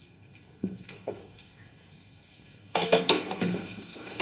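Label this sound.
pan and spoon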